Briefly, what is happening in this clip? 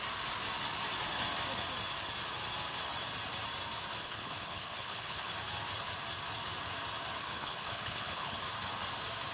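Band sawmill blade cutting lengthwise through a beam of old, very hard coconut-palm timber: a steady high-pitched rasp.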